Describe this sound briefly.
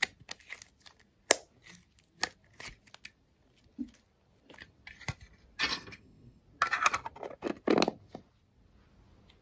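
Hands squishing and pulling thick pink slime: a string of sticky clicks and pops.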